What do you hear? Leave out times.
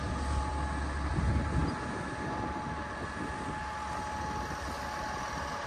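Komatsu D65PX-17 crawler dozer's diesel engine idling steadily.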